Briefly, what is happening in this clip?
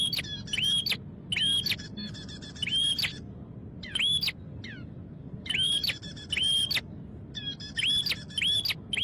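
Prenjak (prinia) lure recording.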